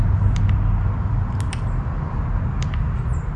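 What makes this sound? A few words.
ambient noise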